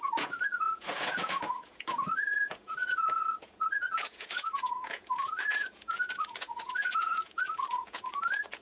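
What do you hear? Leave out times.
A man whistling a wandering tune, with short crackles and clicks of plastic wrap being handled as it is pulled off a pork butt.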